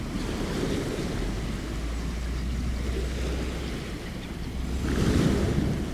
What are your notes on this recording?
Amble ... tide coming in ... early on a lady berates her dog for rolling on a dead seal ... waves hitting banks of sea weed ... bird calls from rock pipit ... black-headed gull ... starling ... redshank ... turnstone ... lavalier mics clipped to T bar on mini tripod ...